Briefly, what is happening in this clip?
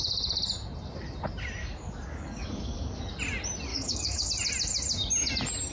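Songbirds singing.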